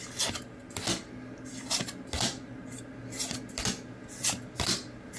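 Pokémon trading cards being flipped through one at a time from a freshly opened booster pack, each card sliding off the stack with a soft, short swish, about one or two a second.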